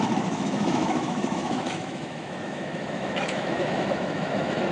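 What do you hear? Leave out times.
A train running past on the rails.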